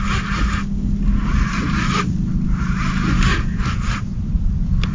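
Fishing reel whirring in several stretches of about a second each, with short breaks between, while a hooked fish is fought on a jigging rod.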